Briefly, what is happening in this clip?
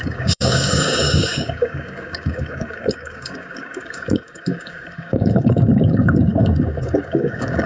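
Scuba diver's regulator breathing underwater.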